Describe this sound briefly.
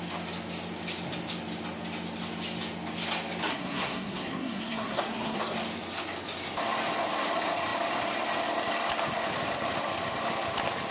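Plastic granulator grinding scrap plastic into flakes.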